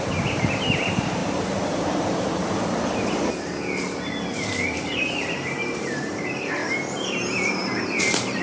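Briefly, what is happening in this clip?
Woodland ambience with many small birds chirping.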